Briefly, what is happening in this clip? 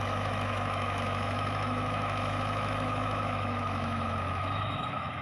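A 1968 Russian tractor's diesel engine labours under load as the tractor pushes a front blade and drags a rear leveller through loose sand in low gear.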